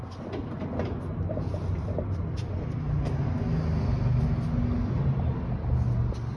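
Low mechanical rumble, like a machine or engine running, that grows louder through the middle and eases near the end, with a few light clicks and knocks.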